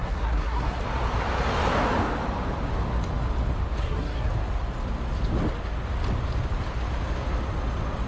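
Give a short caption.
Wind rushing and buffeting over an action camera's microphone on a moving bicycle, with a steady low rumble of road and traffic noise.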